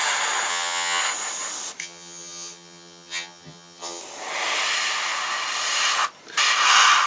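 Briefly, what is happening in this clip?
Airbrush spraying paint in short hissing bursts with pauses.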